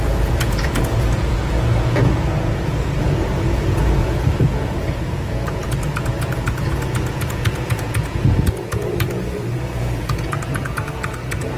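Typing on a Royal Kludge RK100 mechanical keyboard with Outemu switches: a run of key clicks, sparse at first and coming thick and fast in the second half. A steady low rumble sits underneath and drops away about eight and a half seconds in.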